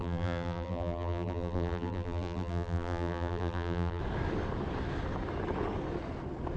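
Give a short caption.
Onewheel electric board riding fast on a dirt trail: a loud, steady low rumble of wind and the tyre on the ground, with the hub motor's faint whine rising and falling in pitch as the speed changes.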